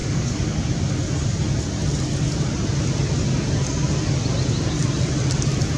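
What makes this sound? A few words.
background noise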